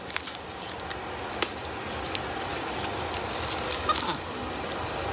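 Plastic bag crinkling and rustling as it is gripped in the teeth and tugged, with a few sharp crackles, growing louder.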